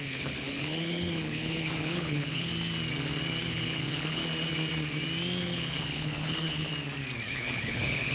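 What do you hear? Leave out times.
Quadcopter's four NTM Prop Drive 900KV brushless motors spinning 10x4.5 Gemfan props, heard from on board as a loud, buzzing whine.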